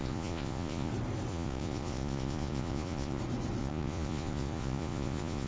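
Cloth wiping over a laptop's copper heat sink and heat pipes: faint, irregular rubbing strokes as old thermal paste is cleaned off, over a steady low hum.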